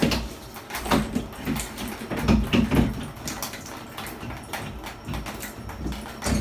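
A kitten's paw dabbling in the water of an inflatable baby bath: irregular small splashes and pats, several in quick succession in the first half and one more near the end.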